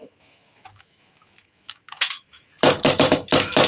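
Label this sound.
plastic toy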